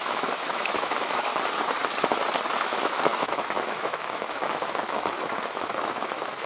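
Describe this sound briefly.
Heavy, steady rain: a dense patter of drops on the canvas of a military Arctic tent and the vegetation around it.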